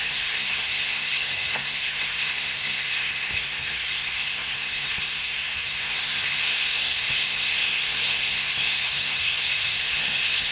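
Lamb chops searing in hot olive oil in a non-stick frying pan: a loud, steady sizzle that cuts off suddenly near the end.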